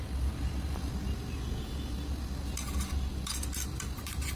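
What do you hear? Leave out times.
A metal butter knife and a plastic spoon clicking and scraping against a plastic bowl while stirring colour into white glue.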